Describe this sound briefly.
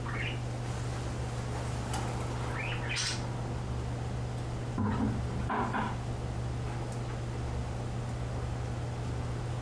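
Scattered bird chirps and squawks, some with quick pitch glides, over a steady low hum, broken by a few sharp knocks.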